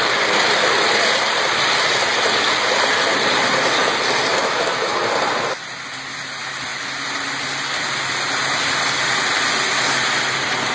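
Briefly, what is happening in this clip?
HO-scale model train rolling along the layout track: a steady rushing rattle of small metal wheels on rails.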